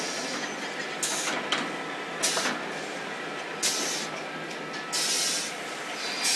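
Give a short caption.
Automatic paper tube edge polishing machine running.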